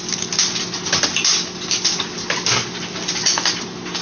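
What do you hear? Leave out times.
Small dogs' claws clicking and scrabbling irregularly on a tile floor as they wrestle and spin, over a steady low hum.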